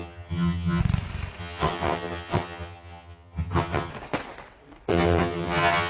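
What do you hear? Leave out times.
Hot Fireworks 'V.I.P.' consumer firework cake firing in volleys of sharp bangs.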